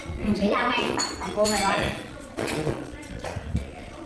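Eating utensils (chopsticks and spoons) clinking against bowls as people eat, with a few sharp clinks through the middle.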